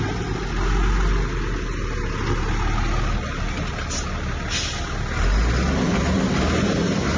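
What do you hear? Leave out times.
Heavy diesel earthmoving machinery at work: a bulldozer's engine rumbling under load with uneven low thumps, and several short sharp hisses scattered through it.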